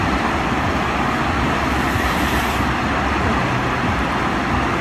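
Steady rushing noise of the flowing river, with a low rumble underneath.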